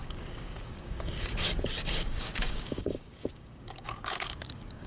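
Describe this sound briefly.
Rigging rope and wood scraping and rubbing against the oak trunk as a cut section hangs and swings on the line, with scattered light clicks and knocks of metal climbing hardware.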